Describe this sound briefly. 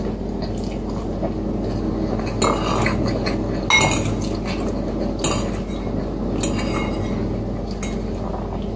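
Metal fork and ceramic soup spoon clinking against a ceramic bowl while eating noodles.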